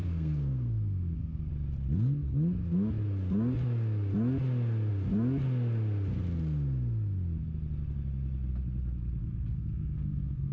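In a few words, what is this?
car exhaust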